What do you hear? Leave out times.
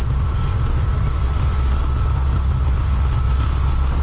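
Motorcycle riding slowly, its engine and the ride making a steady, heavy low rumble.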